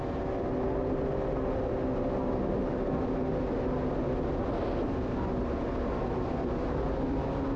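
Yamaha GP1800R SVHO jet ski's supercharged four-cylinder engine running at a steady cruising speed, its pitch holding level throughout.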